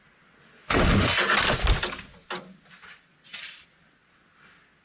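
Packed snow and ice sliding off a roof and crashing down: a loud crash with many sharp impacts about a second in, lasting about a second, followed by a few fainter knocks and scrapes.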